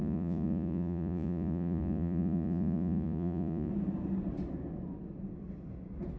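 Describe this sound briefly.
Inside an NT3000 diesel railcar running along the line.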